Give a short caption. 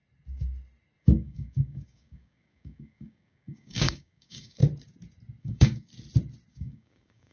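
Burnt copper winding being pulled and torn out of a refrigerator fan motor, in irregular scraping, tearing rasps with sharp knocks in between.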